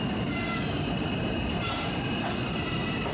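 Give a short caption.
R160 subway train running through the tunnel: a steady rumble of wheels on rail, with sharp clicks over rail joints.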